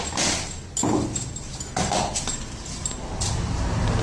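A few sharp plastic clicks and knocks as a spice container's lid and spoon are handled, four in the first two seconds or so, the loudest about half a second in.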